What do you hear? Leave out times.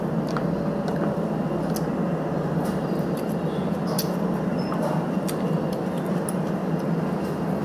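Chopsticks and a metal spoon clicking against a plastic bowl of noodle soup during eating.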